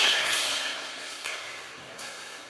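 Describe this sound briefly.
Sharp knocks and clatters of hits landing on armour during armoured sparring, each echoing in a large hall.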